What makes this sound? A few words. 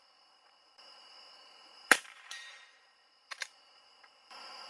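rifle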